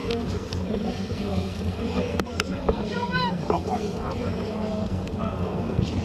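Wind rumbling steadily on an action camera's microphone as it rides along on a mountain bike, with voices calling out around the middle and two sharp clicks about two and a half seconds in.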